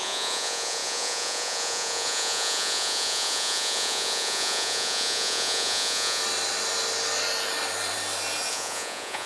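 Bosch track saw spinning up and ripping a long straight cut through an MDF sheet along its guide rail, running steadily under load, then winding down near the end.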